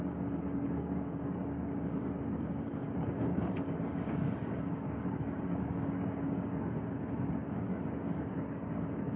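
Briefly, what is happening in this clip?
Steady engine and tyre noise of a vehicle driving, heard inside the cabin.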